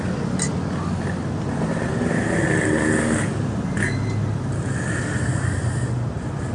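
Steady road traffic noise from a busy street, with motor vehicles swelling past twice, and a couple of short clicks of a spoon against a plate.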